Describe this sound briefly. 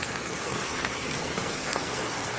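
Steady rain falling on wet ground and puddles.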